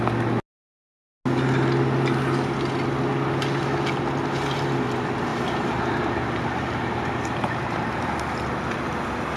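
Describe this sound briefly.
Road traffic and running vehicle engines: a steady engine hum.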